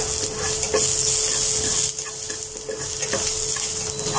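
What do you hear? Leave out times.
Garlic cloves and ginger slices sizzling in hot oil in a nonstick frying pan, with a spatula scraping and tapping as they are stirred.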